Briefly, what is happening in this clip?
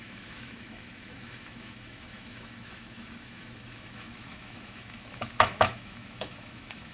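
Bacon, button mushrooms and onion sizzling steadily in a nonstick frying pan as they are stirred with a spatula.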